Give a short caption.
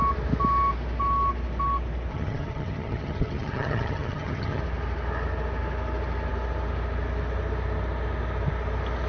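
Heavy diesel earth-moving machinery running steadily.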